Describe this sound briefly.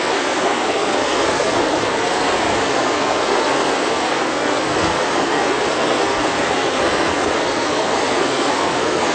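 Steady rushing of whitewater churning through a river hole.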